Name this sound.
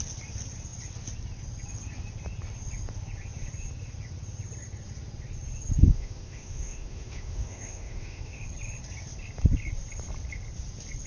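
insects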